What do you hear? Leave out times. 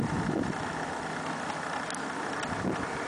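Wind buffeting the microphone: a steady rushing.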